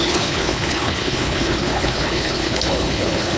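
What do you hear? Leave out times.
Batter-coated eggplant slices (beguni) sizzling as they deep-fry in hot oil in a karahi, with scattered sharp pops.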